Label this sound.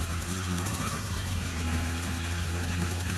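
car engine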